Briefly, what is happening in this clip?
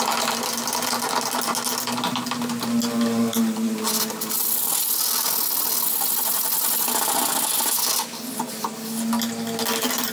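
Hand sanding of a wooden stick with sandpaper, rapid back-and-forth rubbing strokes in long runs with a few short breaks.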